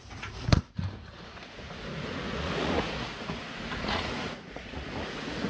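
Breathing close to the microphone and rustling and scraping of a caver's clothing against rock in a tight passage, with one sharp knock about half a second in.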